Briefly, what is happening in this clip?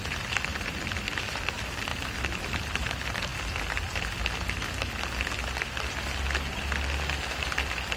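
Steady rain falling on wet asphalt and a shallow puddle: a dense, even stream of small drop ticks, with a low rumble underneath.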